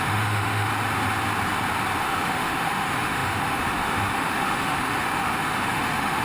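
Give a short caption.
Steady in-flight noise of a small airplane heard from a wing-mounted camera: an even rush of airflow over the camera, with the low, constant drone of the engine and propeller beneath it.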